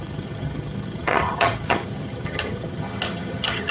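A few light clicks and taps from small metal parts, a bent copper tube and a nail, being handled on a wooden tabletop: three sharp ones close together a little past a second in, then fainter ones later. A low steady hum comes in near the end.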